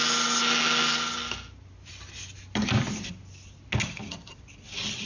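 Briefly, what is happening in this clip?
Stationary belt sander running with a steady hum while a small piece of wood is held against the belt.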